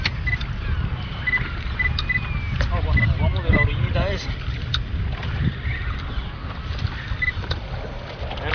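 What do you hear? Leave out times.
Strong wind buffeting the microphone on an open boat over choppy water, a loud, steady low rumble.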